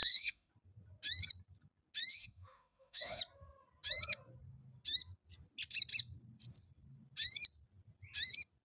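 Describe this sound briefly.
Male olive-backed sunbird calling.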